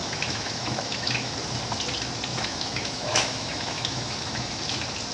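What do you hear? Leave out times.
Pork meat patties frying in hot oil in a pan: a steady sizzle with scattered crackles and pops.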